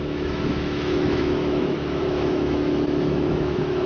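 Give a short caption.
An engine running steadily at a constant speed, a continuous hum that does not change pitch.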